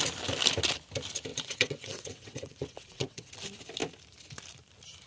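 Irregular light taps and crinkling rustle of plastic sheeting and a cloth bag being handled, fading away over the last couple of seconds.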